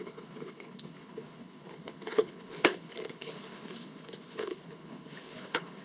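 Hollow white plastic poles being handled and twisted together, with scattered small clicks and knocks, the sharpest about two and a half seconds in, and a brief rustle near the end.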